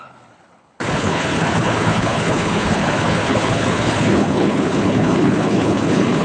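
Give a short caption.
Emergency vehicle sirens.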